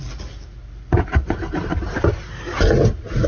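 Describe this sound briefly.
Packaging being handled and pulled away from a hardcover book.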